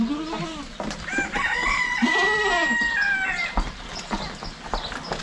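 A rooster crowing, one long drawn-out crow held through the middle, with shorter rising-and-falling calls before and within it, over scattered light clicks and knocks.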